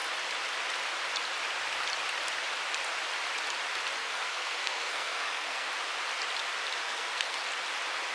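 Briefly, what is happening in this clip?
Steady rush of river water flowing and lapping over rocks, with scattered faint ticks and small splashes.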